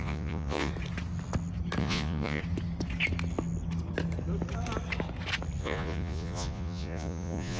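Pickleball paddles hitting a plastic pickleball back and forth in a drill: a string of sharp pops at uneven intervals, about six in the first six seconds, the loudest about two seconds in.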